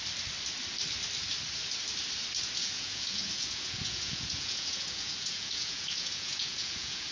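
Heavy rain pouring steadily, with sharp close-by drop hits spattering on the wet balcony now and then.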